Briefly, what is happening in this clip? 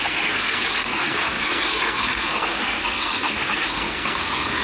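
Garden-hose spray nozzle jetting water into a bucket of detergent powder, a steady hissing gush that foams the suds.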